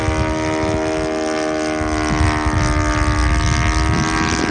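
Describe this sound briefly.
An OS FS-120 four-stroke glow engine on a quarter-scale RC Clipped Wing Cub, swinging a 14x8 propeller, drones steadily and smoothly in flight.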